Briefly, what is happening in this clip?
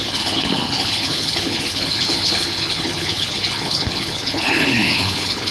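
Kitten suckling at its mother cat's teat: wet sucking and gulping sounds over a steady hiss.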